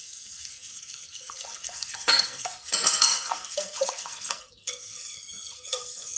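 Wire whisk beating a thin batter in a ceramic mixing bowl, its wires clinking and scraping against the bowl in quick, irregular strokes.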